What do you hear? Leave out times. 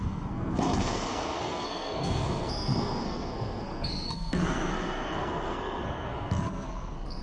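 Racquetball rally in an enclosed court: a string of sharp cracks from racquet strikes and the ball hitting the walls and hardwood floor, each ringing off the bare walls, with short high squeaks from sneakers on the floor between the hits.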